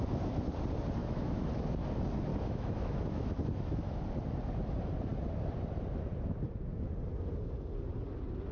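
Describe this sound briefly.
Steady road and wind noise from a moving car.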